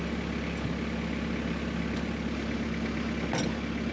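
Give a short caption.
Tracked snowblower's engine idling steadily.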